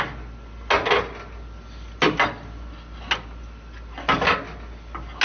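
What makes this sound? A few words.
hydraulic cylinder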